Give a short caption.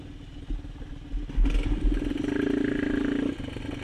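Sport quad ATV's engine running as it rides a rough dirt trail, the throttle rising and easing, with several sharp knocks and rattles from the bumps.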